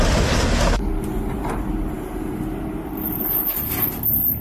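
Freight train of autorack cars rolling past with a loud rumble, cut off abruptly about half a second in. A much quieter steady engine hum follows.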